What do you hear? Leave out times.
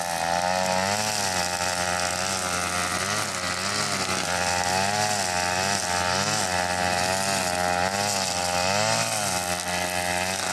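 Small engine of a wheeled trolley brush cutter running continuously, its pitch rising and falling again and again as the cutter is worked through tall grass.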